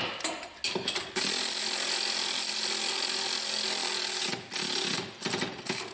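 Cordless power tool running down the retaining screws of a newly fitted intercooler: a few short clicks, then the motor runs steadily for about three seconds, followed by a few short bursts before it stops near the end.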